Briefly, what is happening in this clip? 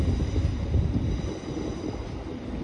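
Avanti West Coast Class 390 Pendolino electric train passing close by through the station pointwork, its wheels squealing and clicking over the rails.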